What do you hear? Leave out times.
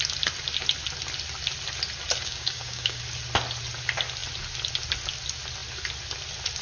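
Egg rolls shallow-frying in hot oil in a cast-iron skillet.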